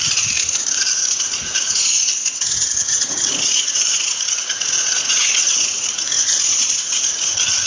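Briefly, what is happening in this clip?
High-pressure water jet spraying onto a window-type air conditioner's metal chassis and coil during cleaning: a steady, loud hiss with occasional low knocks.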